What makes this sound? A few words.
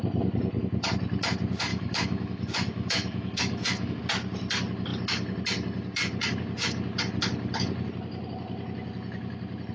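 motorcycle engine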